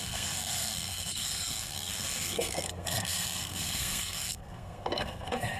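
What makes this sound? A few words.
canoe knocks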